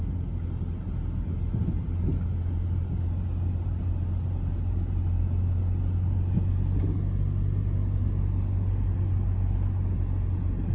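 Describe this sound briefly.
Steady low rumble of a car driving slowly, heard from inside the cabin: engine and road noise with no sharp events.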